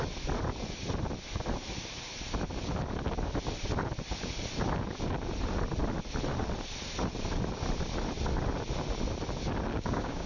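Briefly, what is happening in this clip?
Strong, gusty wind buffeting the microphone, loud and uneven, with the wash of heavy surf breaking on the rocky shore below mixed in beneath it.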